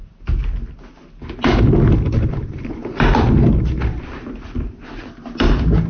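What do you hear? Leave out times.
A full-face motorcycle helmet, an MT Jarama, being handled and turned on a table: a series of dull thunks and knocks, about seven, with light rustling of hands on the shell in between.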